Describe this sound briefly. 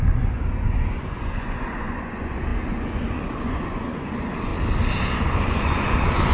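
McDonnell Douglas MD-80-series airliner on landing approach, its two tail-mounted Pratt & Whitney JT8D turbofans running with a steady rumble.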